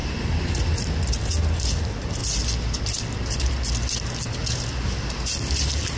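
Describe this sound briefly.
Outdoor ambience.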